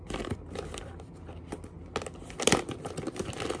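Crinkly packaging being handled and rustled, with irregular crackles that come thick and fast, loudest a little past halfway.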